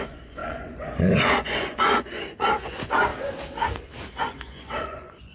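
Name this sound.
dog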